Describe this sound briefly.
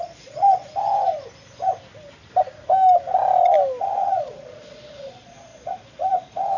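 Spotted dove cooing over and over, its calls coming in runs of several coos separated by short pauses.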